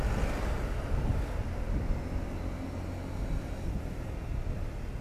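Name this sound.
motorcycle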